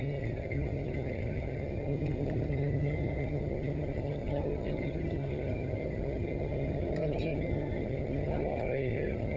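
Steady low road and engine rumble of a car driving, heard from inside the cabin, with a brief voice near the end.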